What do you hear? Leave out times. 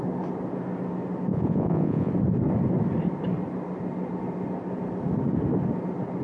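Adelaide Metro A-City 4000-class electric multiple unit standing at the platform, a steady electrical hum from its onboard equipment.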